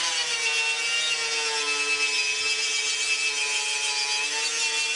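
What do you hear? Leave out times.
Electric angle grinder with a wire wheel running steadily against a steel truck grille, brushing off rust and old paint to prepare it for primer. A steady motor whine under a harsh scrubbing hiss, with the pitch dipping slightly now and then as the wheel is pressed into the metal.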